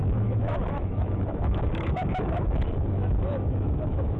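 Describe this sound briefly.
Powerboat engine running loud and steady while the boat is underway, with indistinct voices over the drone.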